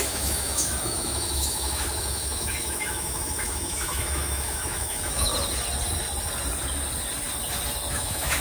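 Insects trilling steadily in one continuous high-pitched tone over a low steady hum, with a few faint clicks, two of them close together near the end.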